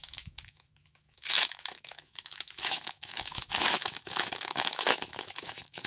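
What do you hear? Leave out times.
A foil Pokémon booster pack wrapper being torn open and crinkled by hand, in many short, irregular rustles and tears.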